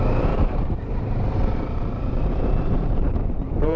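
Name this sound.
motorcycle engine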